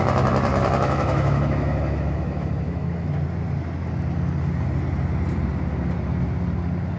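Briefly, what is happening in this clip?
Diesel cattle trucks driving past on the highway: a low, steady engine drone that swells and eases as the trucks go by.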